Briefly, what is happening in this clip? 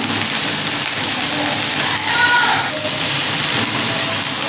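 Shredded cabbage sizzling as it fries in hot oil in a metal kadai, stirred with a steel spatula that scrapes and clicks against the pan.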